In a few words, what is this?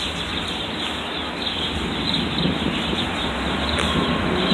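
birds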